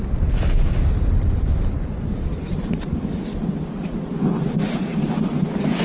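Wind gusting over the microphone, with light rustling and a sharp click about five seconds in.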